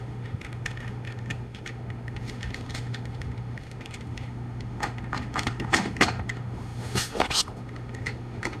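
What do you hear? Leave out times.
Scattered light clicks and taps of a handheld phone being handled and moved about while filming.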